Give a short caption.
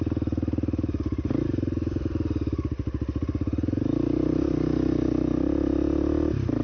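Honda dual-sport motorcycle engine running under way.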